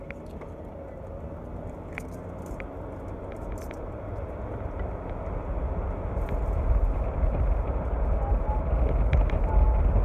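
Cabin noise of a moving car gathering speed: road and wind noise with a low rumble that grows steadily louder, strongest in the second half.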